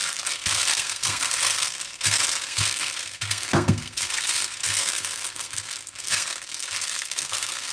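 Baking paper crinkling and rustling as hands press it firmly down onto a layer of muesli-bar mixture in a baking tray, with irregular dull thumps; the loudest thump comes about three and a half seconds in.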